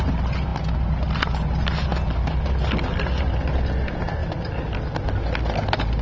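Jeep CJ5 engine running with a steady low rumble, heard from inside the open-framed cab, with frequent sharp knocks and rattles as the Jeep works over a rough trail.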